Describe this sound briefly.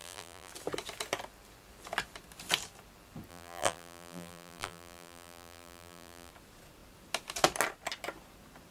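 Two cats play-fighting: scattered scuffles and claw scratches on a cushion.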